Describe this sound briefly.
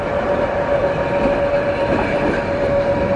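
Passenger carriages rolling past at low speed as the train pulls out of the station, wheels clicking over the rail joints.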